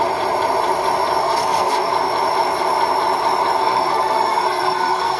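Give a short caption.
Model diesel locomotive creeping along with a string of flatcars, its onboard sound playing a steady diesel engine run through a small speaker.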